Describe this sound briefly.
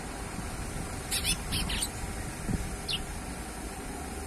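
Juvenile chestnut-bellied seed finch (curió) giving short high chirps.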